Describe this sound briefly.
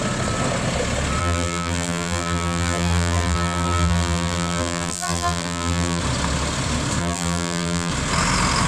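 Medium-duty truck running as it maneuvers.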